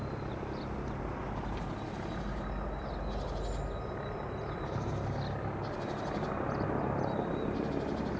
Helicopter - Mc Donnell Douglas 520N
Helicopter flying Mc Donnell Douglas 520N flying